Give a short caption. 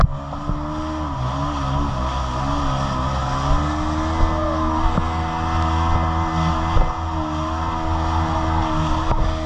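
Jet ski engine running under throttle, its pitch dipping and rising a few times as the throttle changes, with water rushing and spraying around the hull.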